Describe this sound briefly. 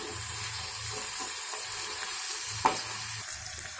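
Chopped tomatoes, carrots and onions sizzling in hot oil in an aluminium kadai while being stirred with a metal spoon, with occasional sharp taps and scrapes of the spoon against the pan.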